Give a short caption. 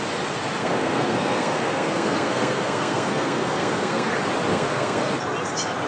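Ocean surf breaking.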